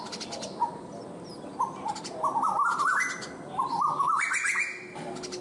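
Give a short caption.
Male Asian koel calling.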